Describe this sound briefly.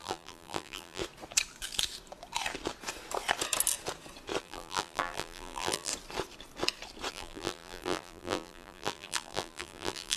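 Close-miked eating sounds: crisp crunching and wet chewing as a person bites into raw shallots and fresh red chili peppers, a dense run of crunches throughout.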